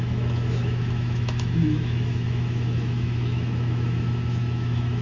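A steady low mechanical hum that holds level throughout, with a few faint small clicks on top.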